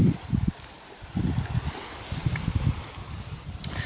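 Wind buffeting the microphone outdoors: irregular low rumbling gusts over a faint steady hiss. The gusts ease off about half a second in and pick up again after a second or so.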